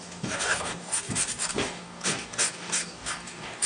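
Felt-tip marker drawing on paper: a quick run of short scratchy strokes, about two or three a second, with a faint steady low hum underneath.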